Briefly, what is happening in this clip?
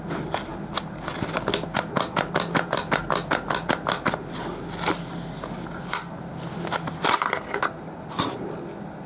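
Hard plastic clicks, snaps and scrapes of a polymer pistol holster with an automatic safety lock as a CZ 75-style BB pistol is pushed in, latched and released.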